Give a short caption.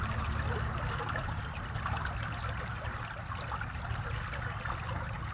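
Shallow stream water running over a pebble bed, a steady trickling with small splashes and crackles throughout.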